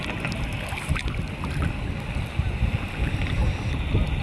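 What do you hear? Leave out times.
Steady rush of wind on the microphone and choppy river water splashing close by, aboard a 1993 Kawasaki 650SX stand-up jet ski.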